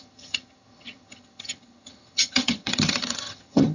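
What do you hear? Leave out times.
LEGO plastic bricks clicking and clattering as a brick-built puzzle box is handled and its parts are pulled out and set down on a wooden table. Scattered sharp clicks.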